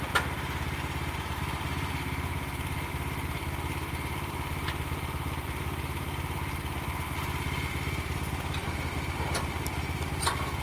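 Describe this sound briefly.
Wood-Mizer LX25 sawmill's gas engine idling steadily.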